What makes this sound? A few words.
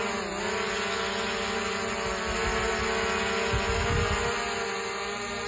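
drone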